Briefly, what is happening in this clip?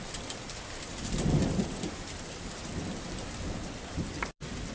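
Steady heavy rain in a storm.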